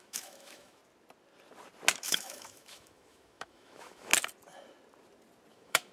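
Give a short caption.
Mini parang chopping thin shrub stems.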